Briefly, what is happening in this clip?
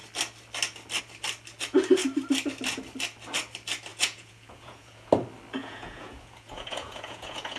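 Wooden pepper mill being twisted to grind pepper onto eggs in a bowl.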